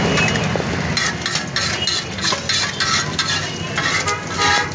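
Metal spatula scraping and clinking against a flat tawa griddle as an egg mixture is stirred and scooped onto a steel plate, with repeated quick strokes from about a second in, over a light frying sizzle.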